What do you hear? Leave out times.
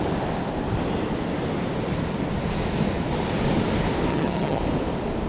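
Sea surf washing steadily against the shore, with wind buffeting the microphone.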